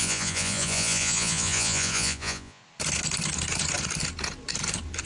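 Rapid typing on a computer keyboard, fast clicking keystrokes over a low steady hum, broken by a brief silent gap about two and a half seconds in.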